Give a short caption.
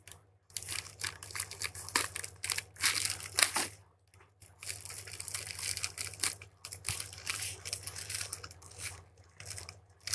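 Plastic courier mailer bag being torn open and crinkled by hand, in irregular rustling bursts with brief pauses.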